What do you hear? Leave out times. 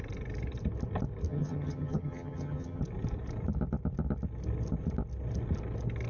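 Bicycle rolling along asphalt, heard as a steady low rumble of tyres and wind on the camera microphone, with a fast, even run of small ticks over it.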